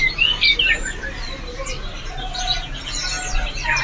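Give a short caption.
Many caged songbirds chirping and calling at once: short whistled notes, quick up-and-down slides and a few rapid trills, overlapping one another.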